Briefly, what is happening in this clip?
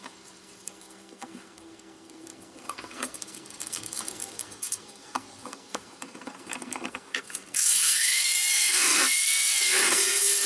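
Belt grinder grinding a thin steel plate by hand: a steady hissing grind that changes level as the piece is pressed and eased off.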